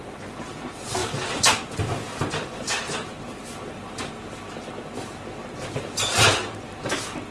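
Scattered knocks and clatters of kitchen handling, the loudest a short rattling clatter about two-thirds of the way in. Underneath is a steady low background from the pot of daikon and carrots at the boil on the gas stove.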